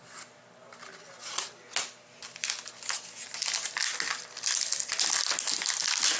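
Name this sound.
card pack wrapper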